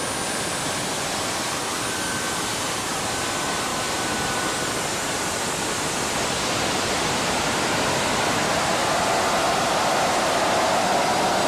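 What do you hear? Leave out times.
Small turbine jet engine running.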